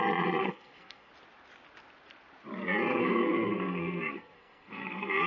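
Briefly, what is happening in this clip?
Young red deer stag roaring in the rut.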